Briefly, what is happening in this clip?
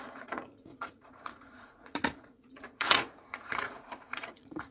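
Small plastic zip bags of diamond painting drills being slid, shuffled and picked up on a wooden tabletop: irregular light clicks and taps, with short bursts of plastic crinkling.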